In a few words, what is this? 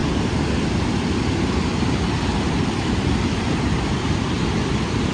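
waterfall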